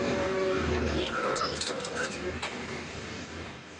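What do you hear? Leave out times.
Caterpillar 320 hydraulic excavator's diesel engine running steadily while it lifts a heavy truck frame.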